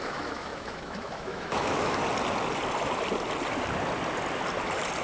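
A battery air pump's tube bubbling into a bucket of sea water. About a second in it gives way to a louder, steady wash of sea noise.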